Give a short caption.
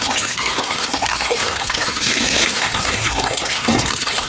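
Water pouring steadily from a stone spout into a stone basin, with splashing and dripping as tomatoes are washed in it. The level jumps up and down abruptly a few times.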